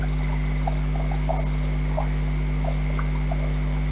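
Steady low electrical hum with short, faint chirps from small night animals scattered through it, several a second, two of them a little louder about one and a half and two seconds in.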